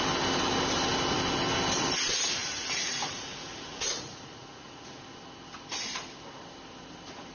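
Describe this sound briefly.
HDPE bottle blow molding machine cycling: short hissing blasts of compressed air from its pneumatic cylinders and valves.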